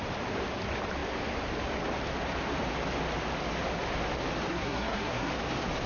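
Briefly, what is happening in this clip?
Water rushing and splashing around a rider carried along a water-park wild-river current, heard from a camera at the water's surface.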